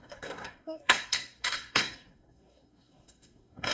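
Spoons clinking and clattering against mixing bowls: four sharp clinks between about one and two seconds in, and another near the end.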